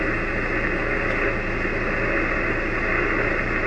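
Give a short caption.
Steady static hiss from an Icom IC-756PRO transceiver tuned to an 80 m sideband frequency with no station transmitting: the band's background noise between overs.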